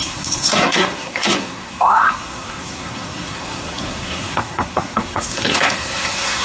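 Knocking on a door: a few loud knocks about half a second in, then a quick run of lighter raps a little after four seconds in, followed by louder knocks. A short rising tone sounds between them.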